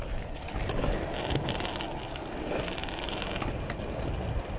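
Skateboard wheels rolling over rough concrete with a steady rumble, with a few sharp clacks of the board near the start and about a second in.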